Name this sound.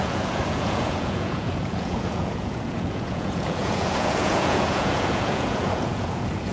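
waves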